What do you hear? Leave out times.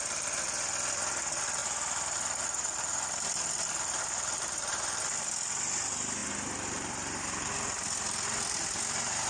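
A 4 hp single-cylinder push-mower engine running steadily on a homemade ride-on mower.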